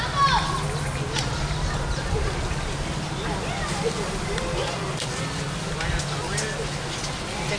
Soundscapes > Urban
20251024 EscolaPauVila Humans Voices Energetic
Urban Ambience Recording in collab with EMAV Audiovisual School, Barcelona, November 2026. Using a Zoom H-1 Recorder.
Energetic, Humans, Voices